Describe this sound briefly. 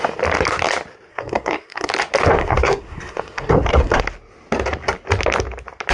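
Clear plastic packaging of a boxed action figure being handled and cut open: irregular crinkling and crackling with sharp clicks as the plastic ties holding the figure are cut.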